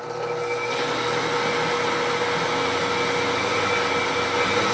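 Electric countertop blender running at a steady speed, blending a thick milk, cream and gelatin pudding mixture: a loud, even motor whine that starts abruptly.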